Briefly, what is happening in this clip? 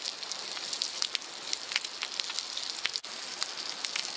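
Bacon and eggs frying in a pan over a campfire: steady sizzling in the fat with scattered crackles and spits.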